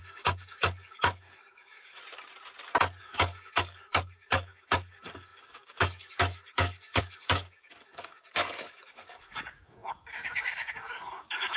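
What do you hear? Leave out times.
Hammer driving nails into wooden floor slats.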